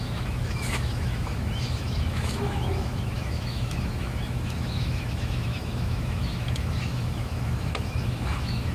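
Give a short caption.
Outdoor background of scattered bird chirps over a steady low rumble.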